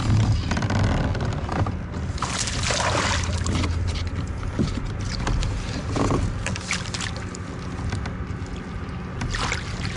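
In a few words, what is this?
fish splash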